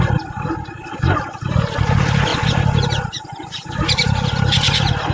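Motorcycle riding along a rough dirt track: the engine running with wind buffeting the microphone, the low rumble dipping twice and picking up again.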